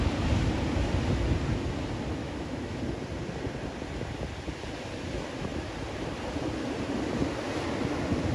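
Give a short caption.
Ocean surf breaking and washing up the shore.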